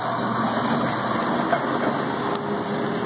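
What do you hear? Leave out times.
Whirlpool dishwasher starting its cycle as the timer dial is turned.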